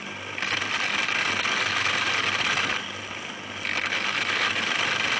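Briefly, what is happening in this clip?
Homemade corn sheller: an electric motor salvaged from a used Sanyo water pump runs with a steady hum, spinning a round head on its shaft.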